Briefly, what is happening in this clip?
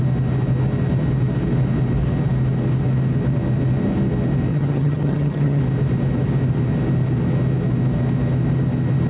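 ATR 42-600 turboprop's Pratt & Whitney Canada PW127 engines and propellers running at taxi power: a steady low drone with a thin, steady high whine over it, heard inside the cabin.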